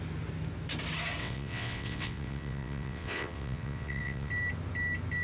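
Convection microwave oven being loaded and set: handling knocks as the pan goes in and the door shuts about three seconds in, then five short keypad beeps as the cooking time is entered. A steady low hum runs underneath.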